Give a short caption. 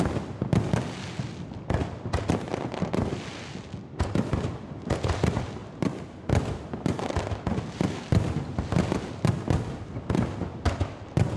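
Fireworks display.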